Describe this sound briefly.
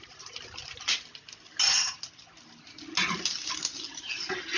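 Kitchen utensils clinking and scraping against an omelette pan in short, uneven bouts.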